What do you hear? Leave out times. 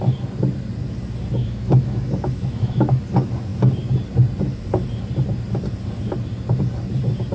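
Gear puller's centre screw being turned slowly by hand with a bar to draw a top-loading washing machine's tub up off its drive shaft.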